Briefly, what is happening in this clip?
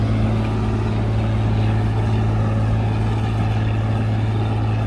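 Oliver 1850 tractor engine running steadily under heavy load, pulling a moldboard plow through old sod.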